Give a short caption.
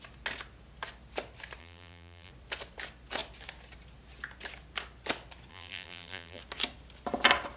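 Tarot deck being shuffled by hand: an irregular string of quick card snaps and slaps.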